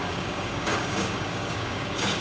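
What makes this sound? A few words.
clink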